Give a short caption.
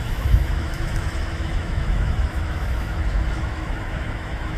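Steady low outdoor rumble with a faint hiss and no distinct events.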